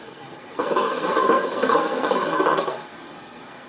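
KM Single Heart hookah's water base bubbling as smoke is drawn through the hose: a steady gurgle starting about a second in and lasting about two seconds.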